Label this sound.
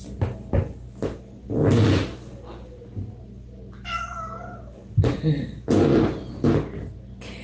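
cat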